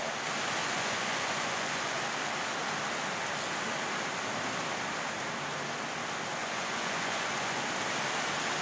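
Heavy rain falling on a corrugated metal roof, a steady loud hiss.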